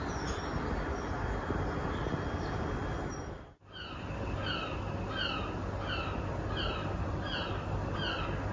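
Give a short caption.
A bird calling over a steady rushing background noise.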